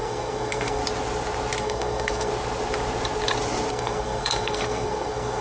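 Sparse small clicks and taps of a thin metal pry tool working at the logic board inside an opened iPhone 3GS, with one sharper click about three-quarters of the way through, over a faint steady hum.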